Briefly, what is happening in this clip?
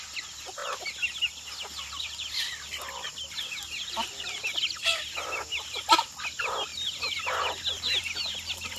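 Domestic chickens clucking and calling, many short high calls in quick succession.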